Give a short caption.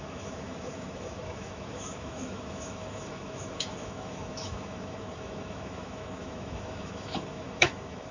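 Siemens condenser tumble dryer running with its side cover off: a steady mechanical rumble with a faint steady hum, its drain pump working normally. A few sharp clicks.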